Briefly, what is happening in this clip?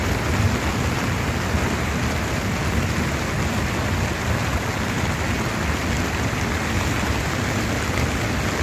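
Steady rain falling on a tarp shelter and the wet ground around it.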